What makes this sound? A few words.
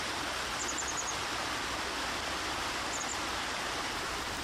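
running water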